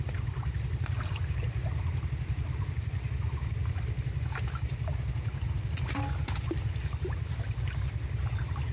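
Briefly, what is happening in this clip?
Hands sloshing and squelching in shallow muddy water while groping for catfish.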